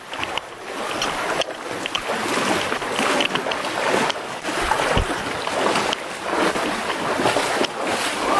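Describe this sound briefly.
Water splashing as several people wade through a shallow, fast-flowing canyon river, over the steady rush of the stream.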